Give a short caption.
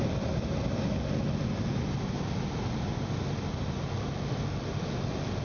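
Steady engine drone and rushing air inside a small propeller airplane's cabin as it descends to land.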